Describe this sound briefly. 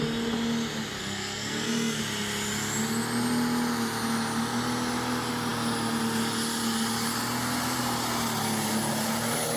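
Light Superstock pulling tractor's turbocharged diesel engine running hard under load as it drags the brake sled, pouring out black smoke.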